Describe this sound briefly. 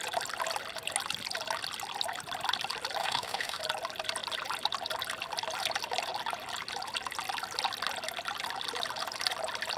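Shallow water trickling steadily over a stony bed: a continuous babble of many small gurgles and splashes with no pauses.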